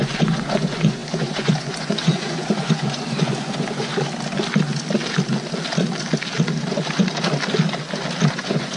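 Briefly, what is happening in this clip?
A loaded wheeled fishing cart rolling and rattling over a gravelly dirt road, with footsteps crunching: a dense, uneven stream of small clicks and crunches.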